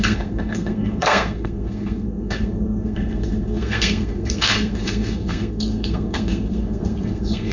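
Small metal hardware handled by hand: scattered sharp clicks and clinks, the two loudest about a second in and just before five seconds.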